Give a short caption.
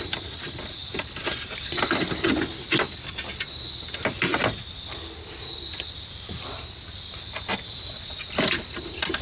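Hands handling wiring harness connectors and cables at a plastic engine-bay fuse block.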